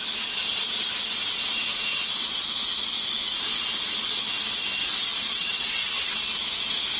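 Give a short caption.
Large vertical band saw cutting through a log: a steady, high-pitched hiss from the blade running through the wood.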